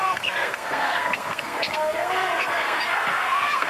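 Basketball shoes squeaking on a hardwood court during play: many short squeaks sliding up and down in pitch, with the sharp knock of a ball bounce near the end.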